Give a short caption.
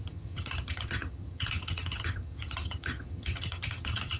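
Custom Tofu65 mechanical keyboard being typed on: an acrylic case, an aluminium plate and lubed Gateron Milky Yellow switches give clacky keystrokes.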